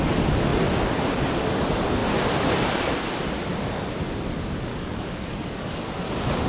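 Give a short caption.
Ocean surf breaking and washing up the beach, with wind buffeting the microphone.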